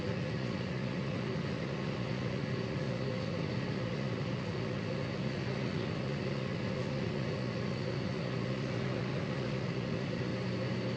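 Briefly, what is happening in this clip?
A steady low hum with a light hiss, unchanging in pitch and level.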